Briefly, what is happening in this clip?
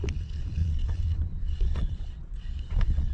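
Wind buffeting the microphone as a fluctuating low rumble, with scattered light clicks and knocks.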